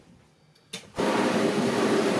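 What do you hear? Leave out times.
Cordless drill driving a hole saw through a steel sheet.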